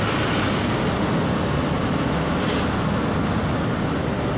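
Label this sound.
background noise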